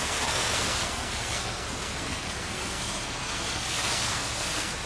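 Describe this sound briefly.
Choppy sea sloshing and slapping against a wooden boat's hull, with a few louder washes of water, over a steady low hum and wind buffeting the microphone.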